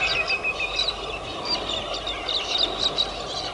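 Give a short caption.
Wild birds calling.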